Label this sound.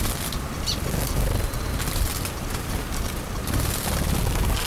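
ambient rustling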